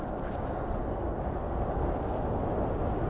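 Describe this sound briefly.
Wind buffeting the microphone of a camera on a moving Super73 RX electric bike: a steady low rush with no breaks.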